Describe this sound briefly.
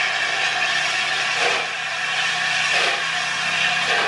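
Steam locomotive, an ex-GWR Hall class 4-6-0, working a passenger train towards the listener, its rhythmic exhaust beats and wheel clatter growing louder.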